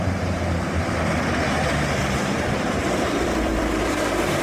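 Shanghai Transrapid maglev train pulling into the platform and sliding past at close range: a steady rushing sound with a low hum underneath, growing a little louder after the first second.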